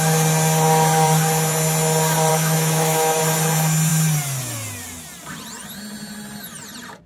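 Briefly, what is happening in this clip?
3018 CNC router's spindle motor running with a steady whine as it mills copper isolation tracks on a PCB blank.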